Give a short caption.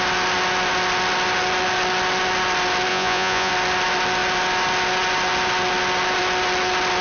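Go-Ped GSR25 scooter's small two-stroke engine, fitted with a new exhaust pipe, running hard at a steady high pitch under held throttle.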